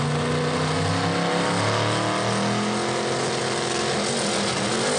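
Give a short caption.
Twin-turbo V8 of a Mazda RX3 outlaw radial drag car running hard.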